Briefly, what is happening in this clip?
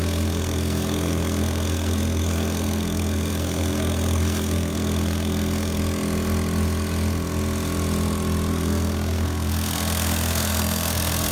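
Honda 2.3 hp single-cylinder four-stroke outboard motor running steadily while pushing a kayak.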